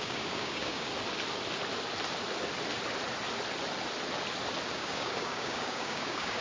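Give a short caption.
Garden fountains: water jets shooting up and splashing down into a pool, with water pouring from spouts down a stepped fountain wall, making a steady rushing hiss of falling water.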